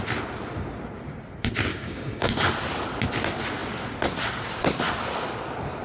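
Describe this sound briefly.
Consumer firework cake firing shot after shot.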